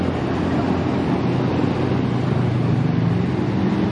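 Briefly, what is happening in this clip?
Tour bus diesel engine running at low speed, under the steady hiss of traffic tyres on a wet road.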